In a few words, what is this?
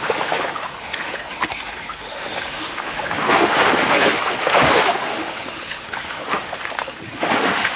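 water splashing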